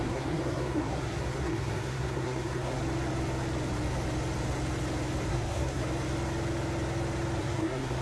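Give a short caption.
Mini paddy huller running at a steady speed, driven by its small petrol-LPG combo engine: a loud, even engine drone with a constant hum from the milling rotor.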